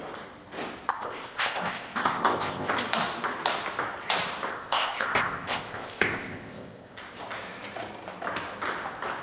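Table tennis ball being struck by rubber-faced bats and bouncing on the table, making quick, sharp, irregular clicks several times a second through a rally, with echo from the hall.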